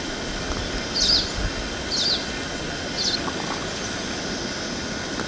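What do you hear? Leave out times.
Short, high bird chirps, a handful of scattered calls over a steady background hiss.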